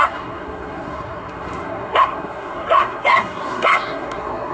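Boykin spaniel giving about five short, high barks and yips, spaced out with gaps of up to two seconds.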